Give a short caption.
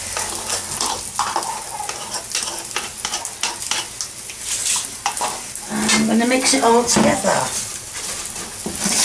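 Beaten egg and ham sizzling in hot oil in a wok of rice. The sizzle breaks out loudly as the egg goes in, and a wooden spoon keeps stirring and scraping against the pan.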